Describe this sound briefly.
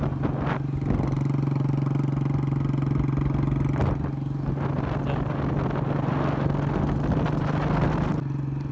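Motorcycle with a modified aftermarket silencer running under way, heard from the pillion seat.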